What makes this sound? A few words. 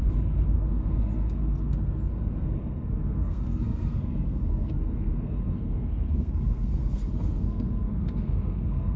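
car interior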